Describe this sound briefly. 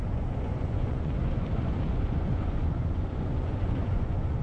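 Steady low rumble of wind buffeting the microphone on a moving vehicle, with road noise underneath.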